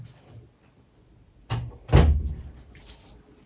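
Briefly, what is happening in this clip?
A few light knocks and clicks.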